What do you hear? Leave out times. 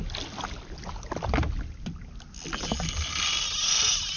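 Water slapping and lapping against a drifting jetski's hull, with wind on the microphone, while a fish pulls on a bent rod.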